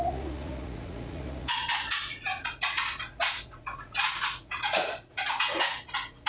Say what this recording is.
Soundscapes > Indoors
Sounds of a dish-pit in the kitchen of a fine dining establishment somewhere in Tulsa, OK.
kitchen, voices